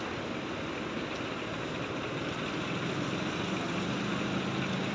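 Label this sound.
tractor engine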